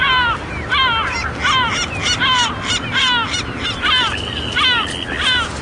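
Gulls calling over and over in a rapid series of short, harsh calls that fall in pitch, about two or three a second, with one longer level note about four seconds in. These are the agitated calls of gulls defending their nest and chicks from neighbouring gulls.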